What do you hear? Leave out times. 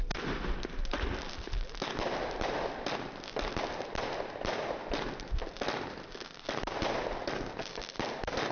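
Several Aquarius 25-shot consumer firework cakes firing at once: a dense, rapid stream of launch shots and bursting bangs.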